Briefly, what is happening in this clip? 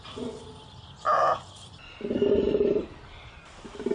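Takin calling.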